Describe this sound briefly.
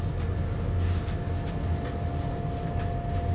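Passenger train heard from inside the carriage as it rolls slowly into a station.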